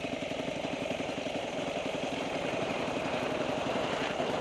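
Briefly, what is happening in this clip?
Dirt bike engine on a rough singletrack trail, revving up and down with the throttle.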